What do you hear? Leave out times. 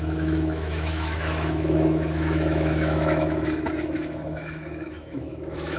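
A steady low mechanical hum.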